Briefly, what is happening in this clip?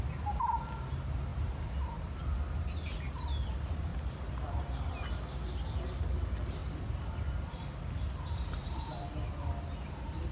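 Steady high-pitched insect chorus, like crickets, with scattered faint bird calls.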